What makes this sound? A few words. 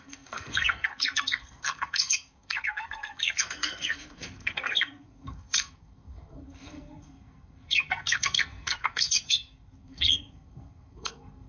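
budgie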